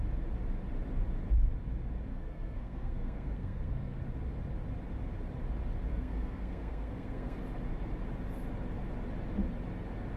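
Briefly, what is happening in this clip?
Car driving along a road: steady low rumble of tyres and engine.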